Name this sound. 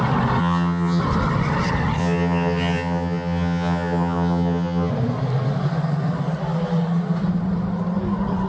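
race cars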